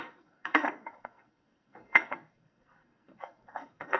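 Sharp metallic clicks and clinks from hand work around the oil filter on a Mercury 40 hp four-stroke outboard: a few single clinks at first, then coming quicker, about three a second, near the end.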